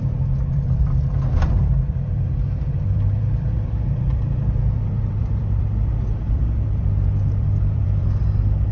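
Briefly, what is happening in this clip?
Jeep Wrangler LJ Unlimited's 4.0-litre inline-six and its tyres on snowy gravel, heard inside the cabin as a steady low drone while the Jeep drives along.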